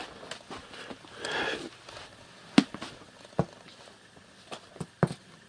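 About five light, sharp taps and knocks spread over the middle seconds, after a short rustle: a cat pawing and batting at things beside cardboard boxes.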